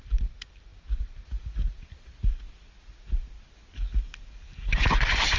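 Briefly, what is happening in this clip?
Handling noise: a few soft knocks.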